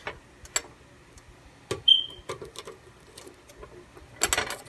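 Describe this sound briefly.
Ear of sweet corn crackling and popping as its kernels char directly on a hot electric coil burner, with irregular sharp snaps, some louder than others.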